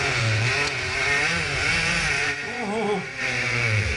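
TKM 125cc air-cooled, direct-drive two-stroke kart engine, heard from the kart itself, its revs rising and falling as the throttle is worked through wet corners, the pitch dropping near the end.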